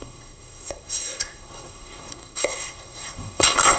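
Chef's knife cutting celery on a wooden cutting board: a few soft, spaced knocks of the blade, then a louder quick cluster of knocks near the end.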